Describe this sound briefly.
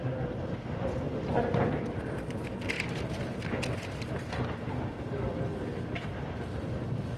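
Low background chatter of people standing around in a large indoor hall, no words clear.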